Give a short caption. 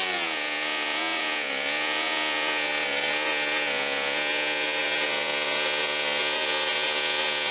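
SEMTO ST-NF2 model two-cylinder four-stroke engine running just after starting.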